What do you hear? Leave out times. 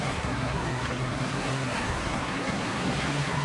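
Triple Yamaha outboard engines on a Hydra-Sport centre-console boat running at speed through rough waves: a steady engine drone under the hiss of waves and spray.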